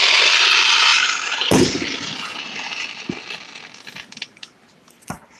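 Fireworks going off: a loud, dense hiss from an aerial burst fades away over a few seconds, with one sharp bang just under one and a half seconds in and a couple of faint pops later.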